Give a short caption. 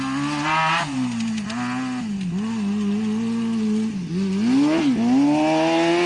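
Engine of a modified, fast ride-on lawn mower revving up and down over and over as it is driven hard across grass.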